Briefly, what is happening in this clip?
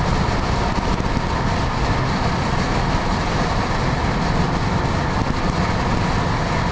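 Car cruising at highway speed.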